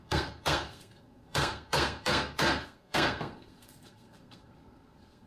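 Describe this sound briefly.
Claw hammer driving a nail into two stacked sheets of half-inch MDO plywood.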